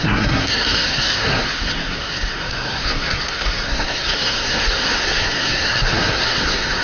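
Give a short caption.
Small waves washing up and running back over a sandy beach, a steady rushing wash with some wind.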